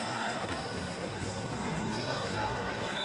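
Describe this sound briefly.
Sounds of an indoor basketball game: a ball bouncing on the court, short high squeaks of sneakers on the gym floor, and a murmur of players' and spectators' voices in the hall.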